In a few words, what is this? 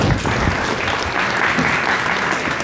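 applause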